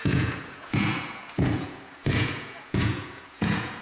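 A slow, steady beat of heavy percussive thuds, about three every two seconds, each dying away within half a second.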